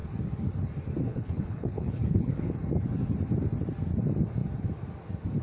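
Low, uneven rumble of moving air buffeting the microphone.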